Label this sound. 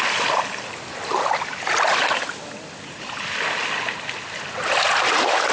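waves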